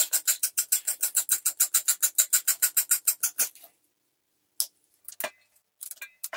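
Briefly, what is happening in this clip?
Kitchen knife cutting and scraping young radish (yeolmu) stems and root ends: scattered crisp cuts.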